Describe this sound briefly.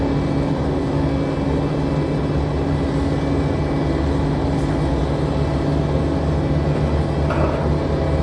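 Large crawler crane's diesel engine running steadily, a low even hum with no change in pitch, while the crane holds a concrete wall panel on its hook.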